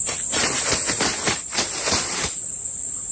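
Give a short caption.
A steady, high-pitched insect drone.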